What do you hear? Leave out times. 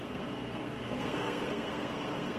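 Gas blowtorch flame playing on burning plastic headphones: a steady rushing noise that swells a few times.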